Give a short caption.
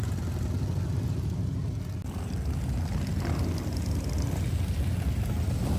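Several motorcycle engines running loud in slow rally traffic, with some revving.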